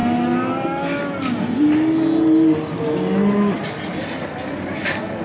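Cattle lowing: a string of long, overlapping moos at different pitches, with a few sharp knocks in between.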